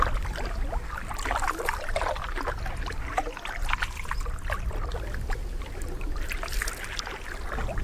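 Canoe paddling: water splashing and dripping off the paddle blades and lapping at the hull in small irregular splashes, over a steady low rumble.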